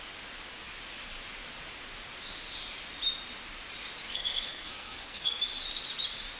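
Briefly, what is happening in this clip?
Small birds chirping and singing, with many short high calls and trills overlapping without pause.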